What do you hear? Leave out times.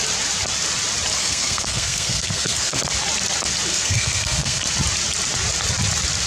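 Rain falling on forest foliage.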